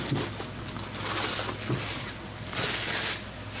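Clear plastic shrink wrap being peeled off a cardboard box: faint crinkling rustles in a few short spells, with a couple of soft clicks.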